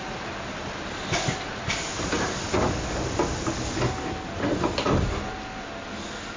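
Hankyu 8000 series electric train standing at a platform: a hiss of released compressed air lasting about two seconds, together with a run of knocks and thumps. The loudest thump comes about four and a half seconds in.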